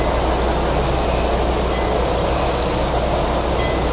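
Steady background hiss with a constant low hum, unchanging throughout, and no distinct event: room tone during a pause in speech.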